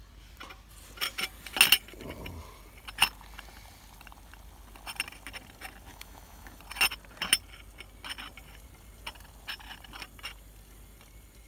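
Metal clinks and knocks from the Crusader cook kit's lidded cooking cup being set on the folding Flexi stove and handled, a string of sharp taps with the loudest cluster about one and a half seconds in and more scattered clinks later.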